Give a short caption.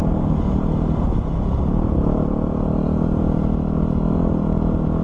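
Dirt bike engine running hard under way, its pitch dropping and climbing again a few times as the rider shifts or rolls off the throttle, over a steady low rumble of wind and road noise.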